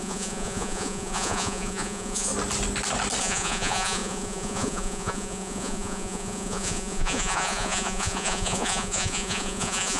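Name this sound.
keyboard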